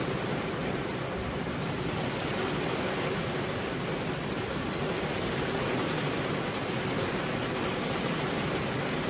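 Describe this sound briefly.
Rain falling steadily, an even hiss with no separate drops, knocks or thunder standing out.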